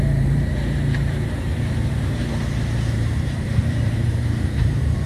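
A steady low engine-like hum over a haze of outdoor background noise.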